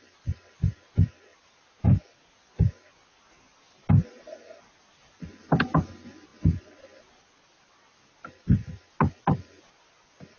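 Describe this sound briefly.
A string of sharp knocks and taps at irregular spacing, some close together in pairs.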